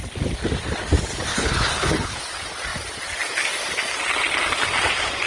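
Wind buffeting the microphone while skiing downhill, with skis hissing and scraping over packed snow. The gusts are strongest in the first half, and the scraping hiss grows louder toward the end.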